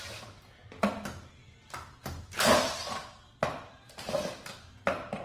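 Quarter-inch impact driver hammering in a string of short bursts, about eight in all, spinning loose the plastic lug-nut covers that hold a hubcap on.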